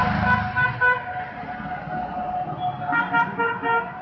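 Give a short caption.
Road traffic.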